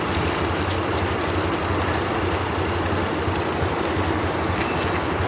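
Steady outdoor background noise, an even rushing hiss with no distinct events.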